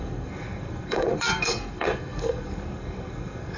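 Steel tin can and an all-metal tactical pen being handled and set down, giving sharp metallic clinks and knocks. A quick cluster of clinks comes about half a second in, another about one and a half seconds in and a faint tick near the end.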